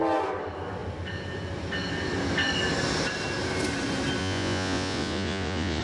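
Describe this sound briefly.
Amtrak Auto Train's lead GE Genesis diesel locomotive sounds its horn in three short blasts in quick succession.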